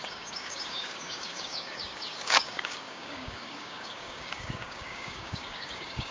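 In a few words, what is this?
bird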